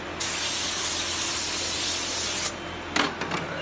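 Compressed-air blow gun hissing at the open mould of an EVA shoe-moulding machine: one long blast of about two seconds, then several short blasts near the end. The machine's steady hum runs underneath.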